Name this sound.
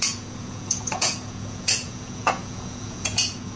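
metal on glass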